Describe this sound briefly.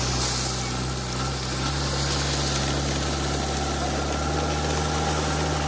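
JCB 3DX backhoe loader's diesel engine running steadily at low speed, its pitch shifting slightly a few times.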